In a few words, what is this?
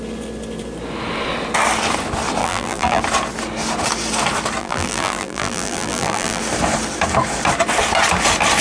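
cloth rubbing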